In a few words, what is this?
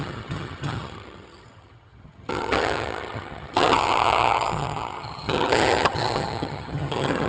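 squash rally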